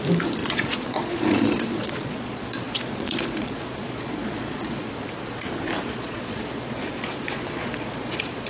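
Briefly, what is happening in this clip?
A metal fork clinking and scraping against a glass baking dish of baked mac and cheese, with soft chewing in between.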